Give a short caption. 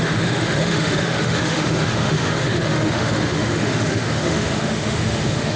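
Steady low drone of a rice thresher's engine running in the field, with a faint steady high whine above it.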